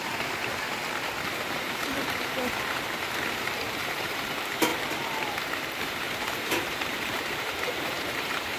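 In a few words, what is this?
rain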